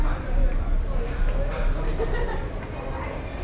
中正區黎明里, Taipei City - Shopping Street
walking in the Underground shopping street, Through a variety of different shops
Please turn up the volume a little
Binaural recordings, Sony PCM D100 + Soundman OKM II